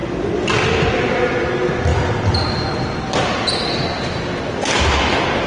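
Echoing badminton-hall sounds: a handful of sharp smacks of rackets on shuttlecocks, two brief high shoe squeaks on the wooden court floor, and a few dull thuds of feet on the floor.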